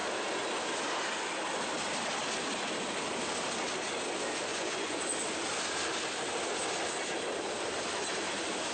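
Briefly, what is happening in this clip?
Freight train cars (tank cars and covered hoppers) rolling past close by: a loud, steady rush of steel wheels on rail with a regular clatter throughout.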